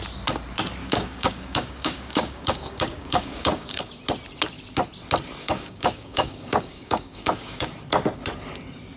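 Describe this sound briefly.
A bushcraft knife with a 1075 carbon-steel blade chopping into a wooden round.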